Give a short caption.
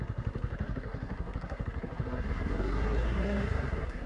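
Honda CRF300 Rally's single-cylinder engine idling steadily at a standstill.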